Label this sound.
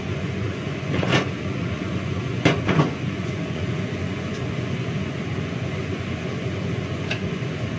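dishes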